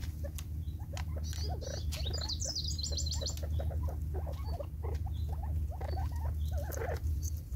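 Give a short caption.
Natal spurfowl pecking seed from a plastic bottle feeder on a wooden stump: an irregular patter of small clicks and taps from beaks and feet.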